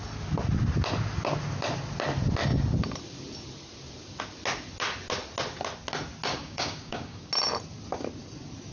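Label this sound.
cordless drill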